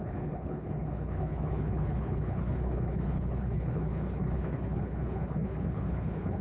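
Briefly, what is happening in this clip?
Cab interior of a semi truck at highway speed.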